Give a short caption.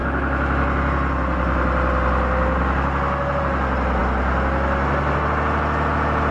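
Cummins ISB 5.9-litre inline-six diesel engine of a Ford F800 truck idling steadily, with slight shifts in pitch now and then.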